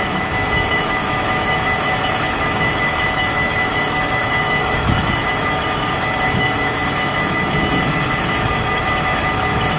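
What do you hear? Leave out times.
Dutch level-crossing warning bell, a single mechanical bell, ringing with rapid, even strokes as the crossing closes.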